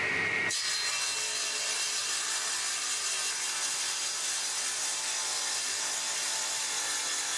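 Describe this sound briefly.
Table saw running and cutting a small block of handle material, a loud, steady whine and rasp.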